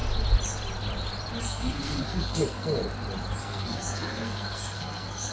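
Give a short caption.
Many small birds chirping.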